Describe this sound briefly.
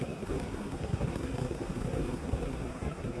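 Steady wind rush on the microphone of a motorcycle being ridden at speed, with the Honda Africa Twin CRF1000L's parallel-twin engine and road noise underneath.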